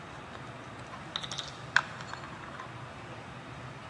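Light clicks from small labware being handled: a quick cluster of soft clicks about a second in, then one sharper click about one and a half seconds in, over quiet room tone.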